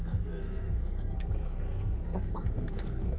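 Low rumble and soft handling knocks picked up by a camera mounted on the rifle scope, with a slightly louder knock near the end as the rifle is swung.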